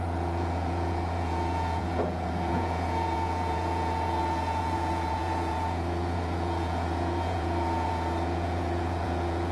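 Bobcat skid-steer loader's engine running steadily with a deep hum, with a high whine that comes and goes over it.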